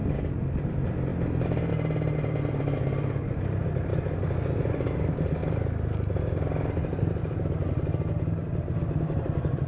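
Motorcycle engine running at low revs as the bike rolls slowly in, easing toward a slow, pulsing idle near the end.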